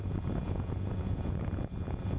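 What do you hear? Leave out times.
DJI Phantom quadcopter's electric motors and propellers buzzing steadily in flight, heard close from the camera on board: a low hum with a thin high whine, its pitch shifting a few times.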